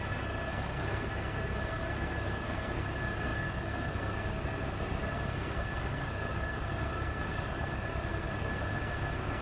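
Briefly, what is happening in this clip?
Helicopter in flight heard from inside the cabin: the turbine engine and rotors make a steady, loud drone with a constant high whine.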